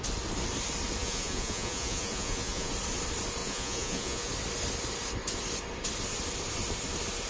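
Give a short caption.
Paint spray gun spraying the purple top coat.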